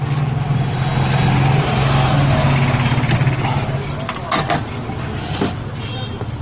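Desoldering a filter capacitor from an amplifier circuit board with a soldering iron, over a steady low hum. A few sharp clicks come about four and a half and five and a half seconds in as the capacitor is worked loose.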